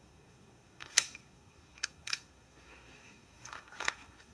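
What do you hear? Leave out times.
A few scattered sharp clicks.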